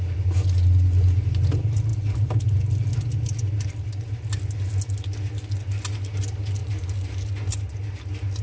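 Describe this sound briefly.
A young otter's claws clicking, tapping and scratching on the perforated stainless-steel drum of a top-loading washing machine as it paws and climbs, over a steady low hum.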